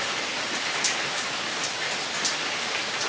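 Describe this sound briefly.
Steady rain falling, an even hiss with irregular louder drips of single drops hitting leaves and surfaces close by.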